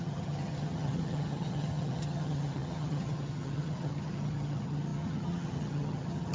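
Steady low rumble of road traffic or a running vehicle engine, with a few sharp clicks as small cutters snip at the stripped strands and shielding of a microphone cable.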